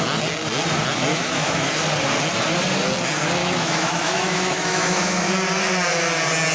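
A full grid of 120cc two-stroke underbone race motorcycles revving hard together and pulling away from the start. Many engine notes rise and fall over one another.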